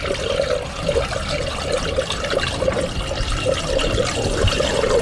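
Water pouring from a bottle into the radiator of a Massey Ferguson 178 tractor, running with an uneven, pulsing gurgle as the cooling system fills.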